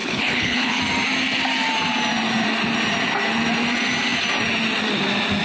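Diesel-engined concrete mixer running steadily, with a continuous whirring rush of concrete churning in its drum and sliding down its chute.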